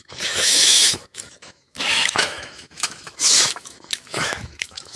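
Close-up eating sounds from people eating rice and broth by hand from steel plates: two noisy hissing slurps, about a second in and again about three and a half seconds in, among smacking and sharp clicks of metal.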